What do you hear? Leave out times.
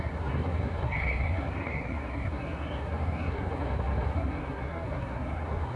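Diesel engine of a Class 207 diesel-electric multiple unit idling steadily.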